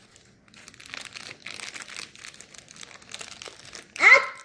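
Thin plastic bag crinkling and rustling as small fingers work it open to get at a toy figure inside. A brief voice is heard near the end.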